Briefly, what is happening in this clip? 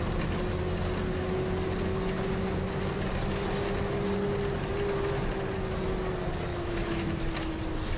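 Mercedes-Benz O500M city bus engine running while the bus is under way, heard from on board.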